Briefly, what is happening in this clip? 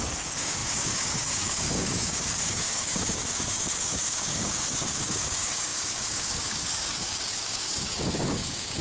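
Water from a small spring pouring over a rock face and splashing below, a steady loud rushing hiss. Wind buffets the microphone in low rumbling gusts several times.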